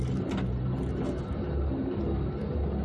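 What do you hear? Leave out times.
Off-road four-by-four's engine running steadily as it drives over a rough dirt trail, with frequent short rattles and knocks from the vehicle bouncing over the ruts.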